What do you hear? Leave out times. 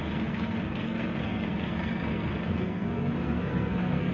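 Cabin noise of a Scania articulated bus under way: a steady low engine drone over road rumble, its pitch shifting slightly now and then.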